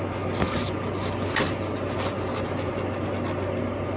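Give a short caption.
Sheets of drawing paper rustling and sliding as they are handled and shuffled on a desk, in short scattered bursts.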